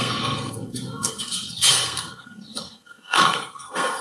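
A loud sharp knock about three seconds in, with a couple of lighter clicks before it and a smaller knock just after, over low room noise.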